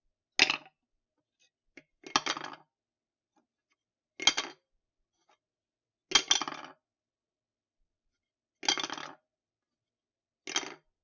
Sound effects > Objects / House appliances
wooden utensils a
Picking up and dropping some wooden utensils on a countertop multiple times.